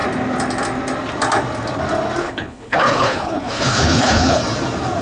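A winch is hauling a heavy walnut log up onto a trailer, with the cable under load and a machine running steadily. A few knocks come about one and a half seconds in, then a louder rush of noise about three seconds in as the log drags.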